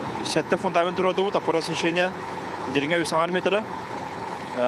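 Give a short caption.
A person speaking, with a steady truck engine idling in the background.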